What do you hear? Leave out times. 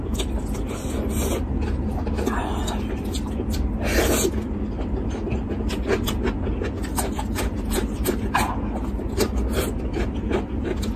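A person eating with her hand close to the microphone.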